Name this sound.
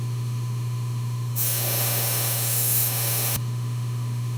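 wire wheel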